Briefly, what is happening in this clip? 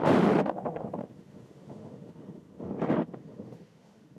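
Wind buffeting the microphone in gusts.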